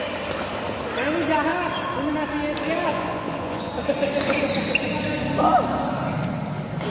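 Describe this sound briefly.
Badminton play in a large hall.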